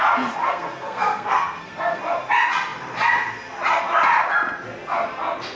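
Three-week-old Coton de Tulear puppies making little sounds: a run of short, high calls, about two a second.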